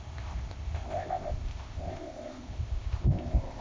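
A faint high voice calls out three or four short times, wavering in pitch, over a low rumble of wind on the microphone.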